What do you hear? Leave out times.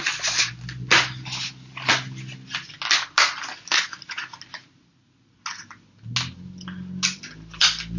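Foil Yu-Gi-Oh booster pack wrappers crinkling and crackling in irregular bursts as the packs are handled.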